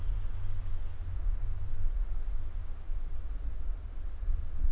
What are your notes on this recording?
Combined recording of omnis and geophone on the ground. The Devil's Pit is the deepest pit in Lithuania: it is funnel-shaped and is about 40 metres deep. The regular circular upper pit diameter is 200 metres. The peat layer at the bottom of the Pit is about 10 metres tall bringing the total depth of the Pit to about 50 metres. The origing is unknown: tectonic or meteoritic.